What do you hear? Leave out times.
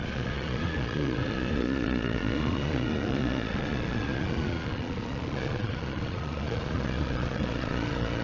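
Honda CRF250L's single-cylinder four-stroke engine running under way on a dirt track, the revs rising and falling with throttle and gear changes.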